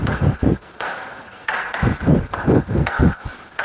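Chalk writing on a chalkboard: a run of short, sharp taps and scrapes as the chalk forms each letter.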